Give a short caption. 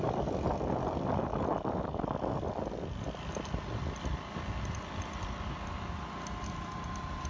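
Motorcycle engine running while riding along a road, with wind noise.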